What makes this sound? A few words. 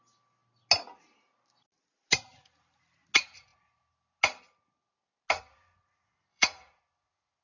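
sledgehammer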